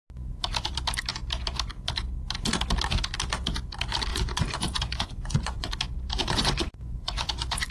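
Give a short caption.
Computer keyboard typing.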